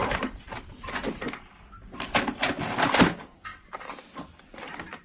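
Irregular clicks and knocks of a portable jump starter being handled, its fold-out stands being moved, with the loudest knock a little after three seconds in.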